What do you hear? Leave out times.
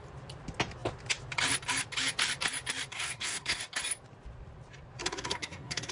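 Socket ratchet clicking as the main bearing cap bolts of a 351 Windsor block are backed out: spaced clicks.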